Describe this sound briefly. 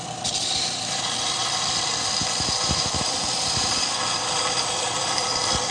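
Central Machinery bench belt sander running.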